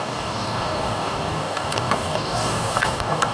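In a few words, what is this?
outdoor ambience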